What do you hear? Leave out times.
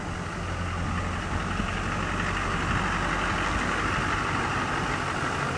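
6.6-litre V8 turbo diesel engine of a 2002 Chevrolet Silverado 2500HD idling steadily.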